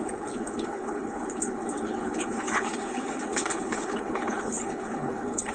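Steady hum of a car cabin's background noise, with a few faint scattered clicks, heard as played back through a phone's speaker.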